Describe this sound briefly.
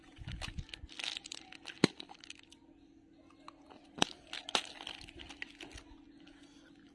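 Plastic-wrapped candies and plastic toy candy containers being handled and rummaged: crinkling wrappers with scattered sharp plastic clicks and taps.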